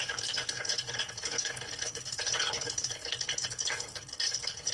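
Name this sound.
chemical reaction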